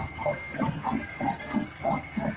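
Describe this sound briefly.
Kubota HB135 small square baler running off a tractor's PTO while rice straw is forked into it.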